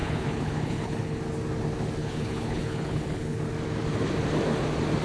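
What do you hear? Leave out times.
Boat engine running at a steady hum.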